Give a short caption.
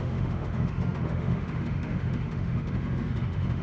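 Jet ski engine running steadily at low throttle on open water, a continuous low drone.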